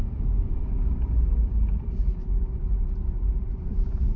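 Ford F-450 pickup driving, heard from inside the cab: a steady low engine and road rumble. A thin, steady hum joins it about halfway through.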